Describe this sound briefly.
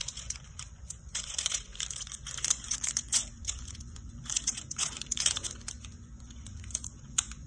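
Crinkling and crackling of a sheet of thin snakeskin-print nail transfer foil being handled and pressed onto a nail, in many small irregular crackles.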